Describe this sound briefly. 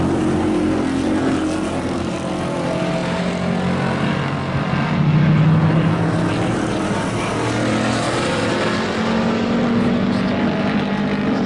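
Engines of a pack of small hobby-class race pickup trucks running hard around an oval, several engines at once, their pitch rising and falling as drivers lift and get back on the throttle.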